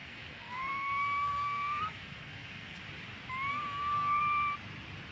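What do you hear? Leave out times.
Baby long-tailed macaque whining.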